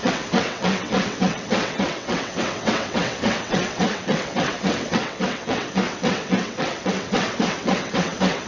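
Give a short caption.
Steam tank locomotive working a train, heard close up from the carriage right behind it.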